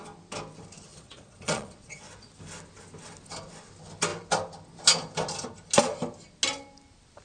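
Screwdriver undoing the screws of a cooker's sheet-metal grill bracket and the bracket being worked out of the grill compartment: light scratching at first, then a string of sharp metallic clicks and clinks, louder in the second half.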